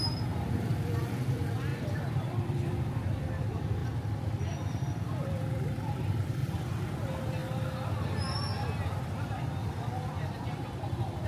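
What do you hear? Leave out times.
Motorbike engines running in a steady low hum, with scattered voices of a market crowd over it.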